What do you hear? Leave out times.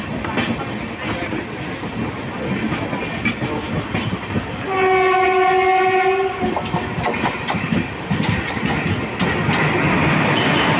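Janshatabdi Express train running, with a steady rumble and the clickety-clack of wheels over rail joints.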